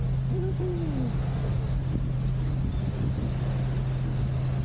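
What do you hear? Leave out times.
Passenger ferry's engines droning with a steady low hum, with wind rumbling on the microphone on the open deck.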